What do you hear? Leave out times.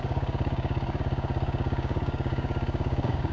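Dirt bike engine idling with a steady, even beat close by.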